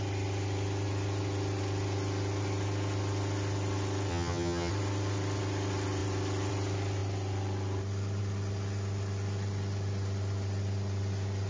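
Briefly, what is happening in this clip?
A longtail boat's engine runs steadily at cruising speed, a loud, constant drone heard from on board with water and wind hiss.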